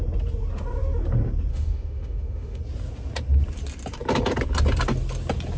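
Car cabin with a steady low road and engine rumble. About three seconds in comes a sharp low thump, followed a moment later by a short burst of clicking and rattling: an unidentified noise from the front of the car.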